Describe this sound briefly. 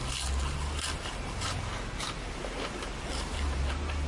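Close-miked chewing with many small, sharp crunches, as crispy grilled frog is eaten with sticky rice.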